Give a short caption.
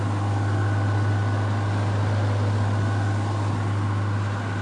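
A boat's engine running steadily under way, a constant low hum, over the rush of water and wind.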